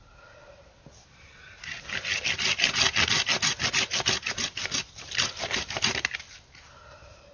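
Hand saw cutting through a thin pine log: a fast run of rasping strokes, about five or six a second, starting about two seconds in and stopping a little after six seconds, with a brief slowing around five seconds.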